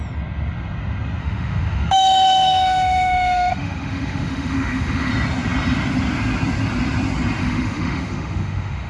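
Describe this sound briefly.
V/Line VLocity diesel railcar train passing.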